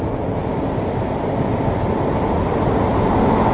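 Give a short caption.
Freight train of tank wagons passing through a station.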